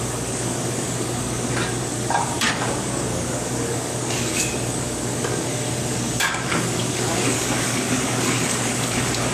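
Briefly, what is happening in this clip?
Metal pans and utensils clinking and clanking now and then on a commercial gas range, a few sharp knocks at a time, over a steady low hum of kitchen ventilation.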